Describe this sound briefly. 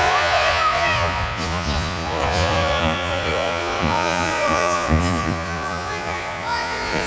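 A handball bouncing and thudding on a wooden sports-hall floor during a children's match.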